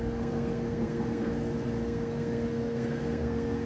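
Hong Kong Light Rail Phase III car heard from on board: a steady rumble with a constant two-note hum that does not change in pitch.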